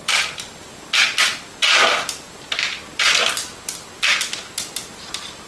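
A small dog crunching dry kibble from a plastic bowl: about ten sharp, irregular crunches.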